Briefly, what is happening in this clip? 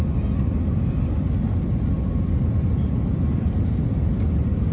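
Steady cabin rumble of an Airbus A320-family airliner on final approach, flaps extended: engine and airflow noise heard from over the wing, with a faint steady whine above it.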